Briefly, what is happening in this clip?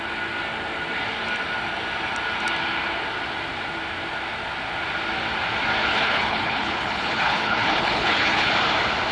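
Airbus A330-200 airliner's twin jet engines at take-off thrust as it accelerates down the runway.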